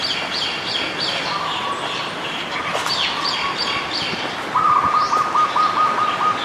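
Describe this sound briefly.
Several small birds chirping and calling, with quick runs of sharp high chirps and lower chattering notes between them.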